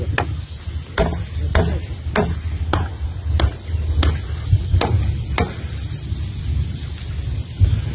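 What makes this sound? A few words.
hammer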